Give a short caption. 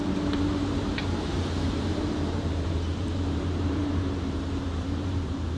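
A passing engine.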